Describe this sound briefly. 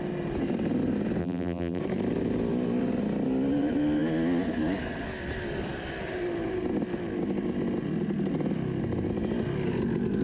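Dirt bike engine revving up and down again and again while riding an off-road trail, heard close up from on board.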